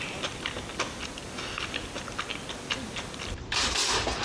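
Light, irregular ticking and clicking, several times a second. About three and a half seconds in, a much louder burst of noise takes over.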